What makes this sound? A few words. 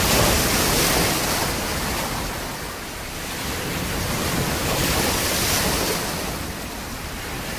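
ocean waves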